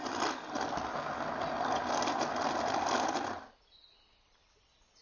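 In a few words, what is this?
immersion blender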